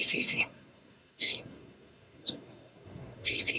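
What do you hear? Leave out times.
Female olive-backed sunbird in breeding condition calling.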